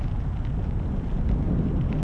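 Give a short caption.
Wind buffeting a GoPro's microphone while cycling, a loud steady low rumble, with faint ticks of bicycle tyres rolling over a crushed-stone gravel path.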